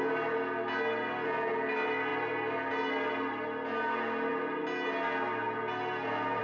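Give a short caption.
Church bells from a four-bell Grassmayr peal tuned B♭, E♭, G♭, A♭ (B°, es', ges', as'), swinging and ringing together in continuous overlapping strikes. This is a call to Mass.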